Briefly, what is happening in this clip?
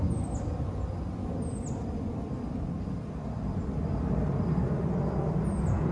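Jet airliner passing unseen above the clouds.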